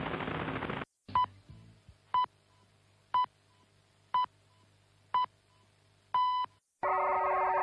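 Three received radio signals in a row. First the Loran-C navigation signal as a dense buzzing noise, which cuts off just before 1 seconds in. Then a Spanish commercial station's time signal: six short high beeps one second apart, the sixth one longer and marking the exact hour. Near the end comes the VFT BR-6028 voice-frequency telegraphy signal, a dense chord of many steady tones.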